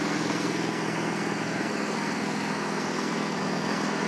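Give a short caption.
Bolens HT 20 garden tractor's engine running steadily.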